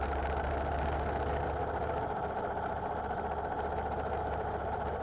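Motorcycle engine running steadily while riding along at road speed, mixed with wind and road noise.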